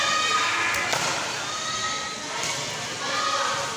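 Volleyball players and onlookers calling out during a rally, with two sharp thuds of the ball being struck about half a second and a second in.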